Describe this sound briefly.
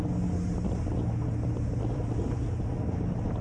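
Fishing boat's engine running steadily under way, with water rushing along the hull and wind on the microphone.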